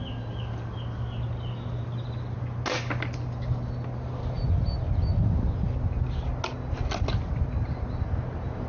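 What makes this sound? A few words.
air rifle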